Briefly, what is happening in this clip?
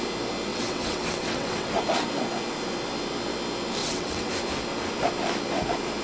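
Steady indoor hum with a few faint, light clicks and clatters.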